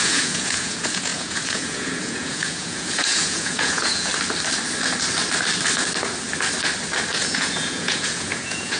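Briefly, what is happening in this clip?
Clear plastic floor sheeting crinkling and crackling under cats as they move and roll on it, in irregular bursts of crackles.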